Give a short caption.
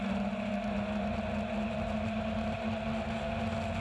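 Martian 210 FPV racing quadcopter's brushless motors and propellers whining steadily in flight, heard loud from the onboard camera.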